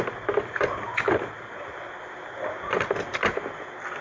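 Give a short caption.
Close-up eating sounds from people eating squid adobo and rice: a series of short wet smacks and clicks of chewing and mouth noises.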